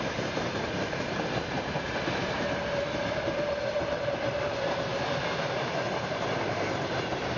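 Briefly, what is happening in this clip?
A long train running past at steady speed, its wheels clattering continuously on the rails.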